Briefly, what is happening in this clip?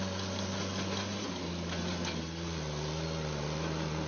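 Off-road 4x4's engine held at high, steady revs to drive its hydraulic winch.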